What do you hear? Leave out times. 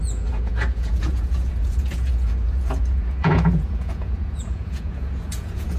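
Scattered knocks and scrapes of a corrugated roofing sheet being lifted off a concrete tank and propped against its side.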